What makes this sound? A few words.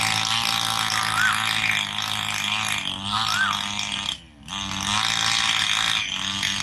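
bird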